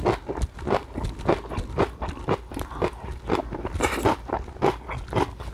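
A man chewing a mouthful of spicy stir-fried squid and pork: a steady rhythm of wet chewing and crunching, about three chews a second.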